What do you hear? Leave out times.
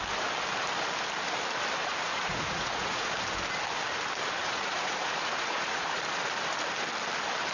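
Steady rain sound, an even hiss with faint scattered drop ticks, used as the masking track laid over subliminal affirmations.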